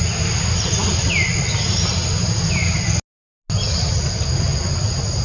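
Forest ambience of insects droning steadily at a high pitch, with a few short falling chirps and a steady low rumble underneath. The sound cuts out completely for about half a second roughly three seconds in.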